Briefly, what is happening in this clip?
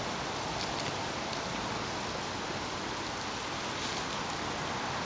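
Steady rushing noise like running water, with a few faint clicks and rustles as twine is wound tightly around a split wooden stick.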